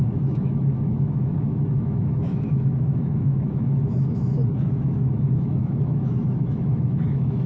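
Airliner cabin noise in cruise, heard inside the cabin at a window seat: jet engines and rushing air make a loud, constant low drone with a steady hum, never changing in level.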